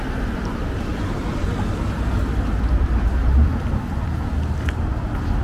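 Street ambience on a village high street: a steady low rumble of road traffic, swelling briefly a little before three and a half seconds in.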